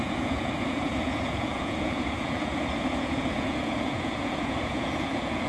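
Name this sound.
ambient noise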